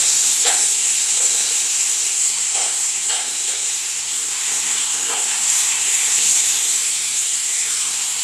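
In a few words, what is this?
frying chicken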